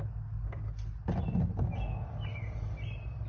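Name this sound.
bird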